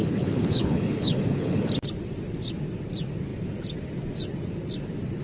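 A bird repeating a short falling chirp about twice a second over the steady rush of a river.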